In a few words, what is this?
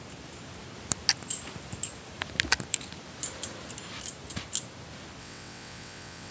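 clicks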